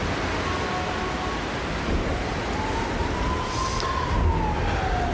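Steady city street ambience: a constant hiss and rumble of traffic, with a faint drawn-out tone that slowly falls in pitch over the last few seconds.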